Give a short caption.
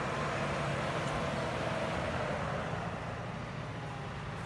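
Heavy diesel engines of a bogged-down, hay-laden Volvo FH truck and the tractor towing it, running hard under load, their revs rising and falling several times as the truck is dragged out of the mud.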